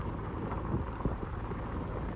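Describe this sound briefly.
Wind buffeting a handheld phone's microphone, a dense rumbling rush mixed with handling noise as the camera swings.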